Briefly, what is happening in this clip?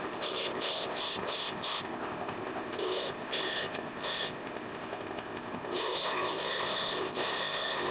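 A wood lathe spinning a wooden table-leg blank while a hand-held turning chisel cuts and scrapes it, a steady rasping that comes and goes as the tool is pressed in and eased off.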